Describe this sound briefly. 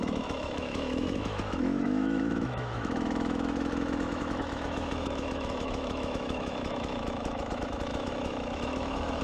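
KTM 300 EXC TPI single-cylinder two-stroke dirt bike engine running under way.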